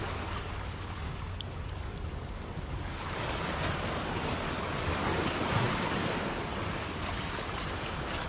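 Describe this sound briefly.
Ocean waves washing and foaming over rocks, with wind buffeting the microphone.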